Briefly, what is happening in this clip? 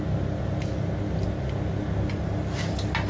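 Steady low hum.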